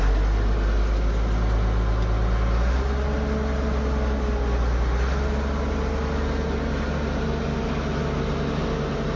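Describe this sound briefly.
Diesel tractor engine heard from inside the cab as the tractor is driven into the shop, its note rising and wavering under way.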